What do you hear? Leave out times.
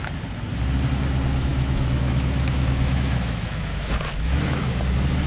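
Jeep Wrangler Unlimited's 4.0-litre straight-six engine running at low crawling speed as the Jeep climbs over a granite rock.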